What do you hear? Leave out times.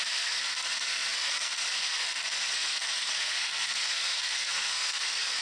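HO scale covered hopper cars rolling along model track.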